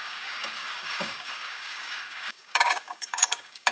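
Steel transmission parts of a Honda CR125R two-stroke engine clinking and knocking against each other and the aluminium crankcase as they are set in place. There are several sharp clicks in the second half, after a steady hiss that stops abruptly about two and a half seconds in.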